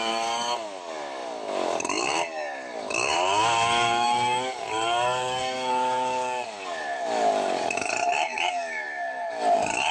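Home-built chainsaw modelled on the Stihl 070, ripping a medang log lengthwise into boards. It runs steadily under load at first; from about half a second in, its engine speed drops and climbs again several times.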